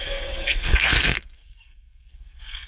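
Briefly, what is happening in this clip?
Skis sliding fast over snow, growing louder.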